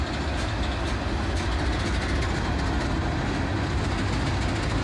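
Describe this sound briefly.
Freight train of tank cars, hoppers and boxcars rolling steadily over a stone-arch railroad viaduct: a continuous low rumble of wheels on rail.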